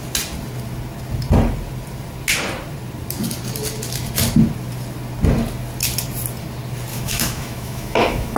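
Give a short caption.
Knife cutting a purple cauliflower into florets on a plastic cutting board: scattered, irregular clicks and knocks of the blade and florets against the board.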